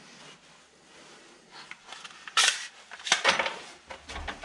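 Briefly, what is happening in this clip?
Clunks, knocks and clatter of plastic tool cases and boxes being handled and opened on a workbench.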